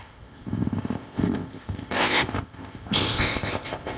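A baby making several short, rough, breathy vocal outbursts, grunts and huffs of excitement; the loudest comes about halfway through.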